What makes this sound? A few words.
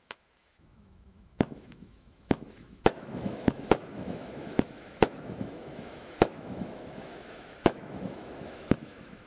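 fireworks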